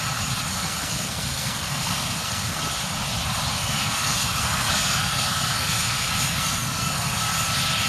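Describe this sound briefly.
Mil Mi-17 transport helicopter's twin turboshaft engines running with the rotors turning on the ground before lift-off. A steady, loud rush of rotor and engine noise carries a thin, high, constant turbine whine.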